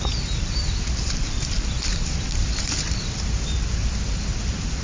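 Outdoor background with a low steady rumble, faint short high chirps in the first second, and two sharp clicks about two and three seconds in, the first the loudest.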